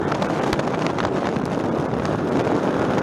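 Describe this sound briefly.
Heavy wind buffeting the microphone over the rushing jet engines of a Ryanair airliner on a low approach.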